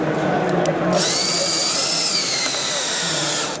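Cordless drill driving a fine-thread wood screw into a knot in the wood without a pilot hole. Its motor whines steadily for about two and a half seconds from about a second in, the pitch rising a little and dipping before it stops.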